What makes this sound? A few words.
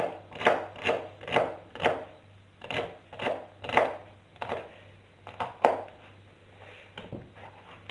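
knife chopping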